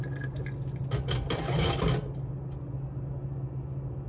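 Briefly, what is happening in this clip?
Kitchen pull-down spray faucet running into a stainless steel sink over boiled eggs being cooled and peeled. It comes in a couple of gushes.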